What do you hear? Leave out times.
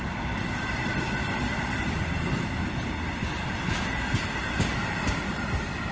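A Class 66 diesel-electric freight locomotive, with its two-stroke V12 EMD engine, passes close by.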